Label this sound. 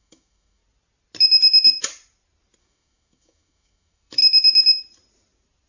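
spot welder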